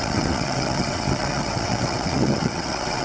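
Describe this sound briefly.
Scania R480 truck's six-cylinder diesel engine running steadily at idle while driving the hydraulics that raise the Multilift hook arm, with irregular low thumps and surges over the engine note.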